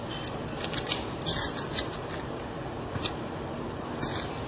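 Poker chips clicking against each other as a player handles a stack of chips at the table. The clicks are sharp and irregular, some single and some in short clusters.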